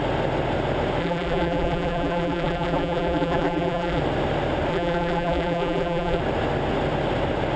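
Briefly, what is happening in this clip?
Cummins N14 inline-six diesel in a semi tractor idling steadily, warming up after a cold start.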